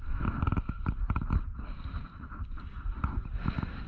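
Spinning reel being cranked by hand to retrieve a lure: irregular clicks and rattles from the reel and handle, over a low rumble.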